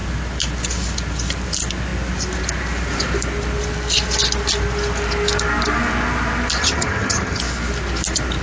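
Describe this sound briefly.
Crinkling and rustling of trading-card packaging handled by hand.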